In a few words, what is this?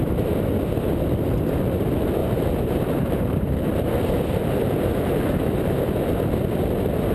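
longboard wheels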